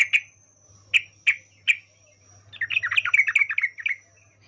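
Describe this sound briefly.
Female yellow-vented bulbul (trucukan) giving her mating call ('ngecuplik').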